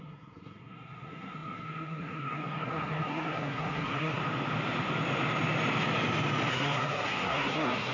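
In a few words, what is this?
passenger train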